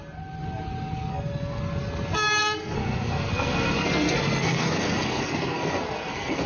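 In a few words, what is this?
freight train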